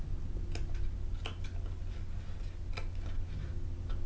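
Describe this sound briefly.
Pages of a thick paperback booklet being turned one after another, making light, irregular paper ticks and flicks over a low steady hum.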